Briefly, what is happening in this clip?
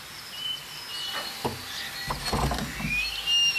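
Songbirds chirping and singing in a busy spring chorus.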